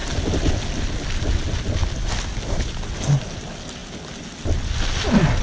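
Live crawfish being shaken out of a mesh sack onto the ground: a dense crackling rustle of many shells and the mesh, with a low rumble from handling and wind on the microphone that drops out and returns about four and a half seconds in.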